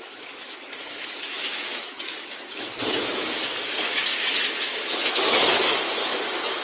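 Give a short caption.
Excavator tipping a bucket of demolition rubble into a steel tipper truck tray.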